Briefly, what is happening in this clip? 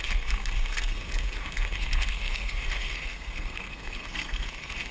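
Mountain bike riding over a gravel road: tyres crunching on loose stones, with many small rattles and clicks from the bike and wind rumbling on the microphone.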